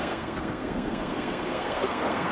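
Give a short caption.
Wind on the microphone and surf on the shore, making a steady rushing noise.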